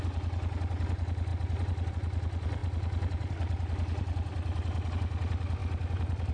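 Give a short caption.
Yamaha TDM900's 900 cc parallel-twin engine idling steadily.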